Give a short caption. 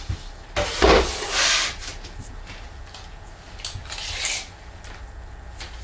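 Handling of a thin plywood sheet on a cutting mat: light knocks.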